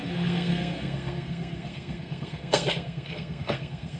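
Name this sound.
engine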